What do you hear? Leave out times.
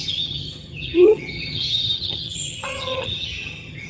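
Many small birds chirping and twittering without pause. A few short, lower-pitched calls rise or fall among them.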